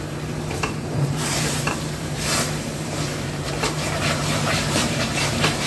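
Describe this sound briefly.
A spatula stirring and scraping a thick grated-coconut caramel mixture around a steel pan: faint, uneven scraping strokes over a low steady hum.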